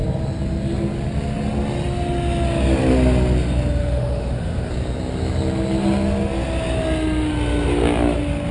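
Synergy E7se electric RC helicopter flying overhead: the whine of its motor and rotors, the pitch swinging down and back up twice as it manoeuvres.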